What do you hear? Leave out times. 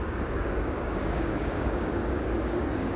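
Steady city street traffic from an adjacent road: a continuous rumble of passing cars with a low hum.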